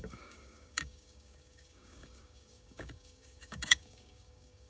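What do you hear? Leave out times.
Scattered sharp clicks and knocks of a screwdriver and fingers prying at the gearshift cable ends on a Daewoo Matiz's gearbox shift linkage, about eight to ten in all.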